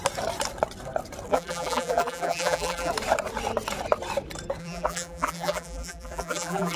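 Wire balloon whisk beating thick gram-flour (besan) batter in a stainless steel bowl: a quick, irregular run of clicks and scrapes as the wires hit the metal.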